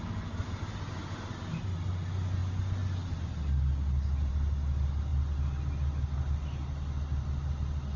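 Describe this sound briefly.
Navistar International DT466E inline-six turbo diesel of an IC CE300 school bus, heard from inside the cab as the bus pulls away and gains speed.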